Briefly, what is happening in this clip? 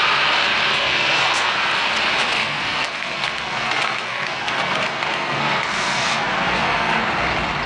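HO scale model trains running on the layout: a steady whirring, rumbling mechanical noise of motors and wheels on track.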